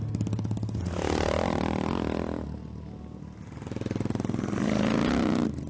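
Motorcycle engines revving and riding by, with a rise about a second in and a louder pass near the end. The engine sound cuts off suddenly about five seconds in.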